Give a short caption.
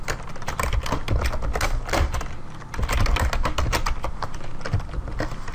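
Typing on a computer keyboard.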